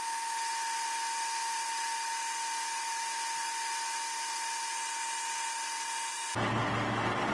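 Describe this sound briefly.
Vernon metal lathe's cutting tool chattering against the turning workpiece during a cut: a steady high-pitched ringing squeal over hiss.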